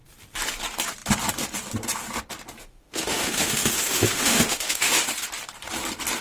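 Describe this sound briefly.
Plastic food packaging (pasta and bulgur packets, a clear plastic bag) crinkling and rustling in irregular bursts as it is handled and laid into a drawer, with occasional knocks.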